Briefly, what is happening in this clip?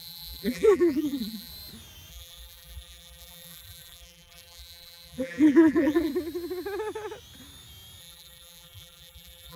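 A German Shepherd–Great Pyrenees mix dog barking at a drone.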